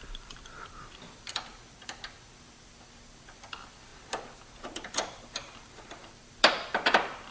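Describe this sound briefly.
Combination wrench and Allen key clicking and clinking against the strut-shaft nut as it is tightened down on a caster/camber plate. The clicks are faint and irregular.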